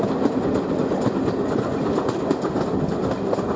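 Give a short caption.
Passenger coaches of a steam-hauled train running at speed, heard from an open carriage window: a steady rumble and rush of air, with the wheels clicking over the rail joints.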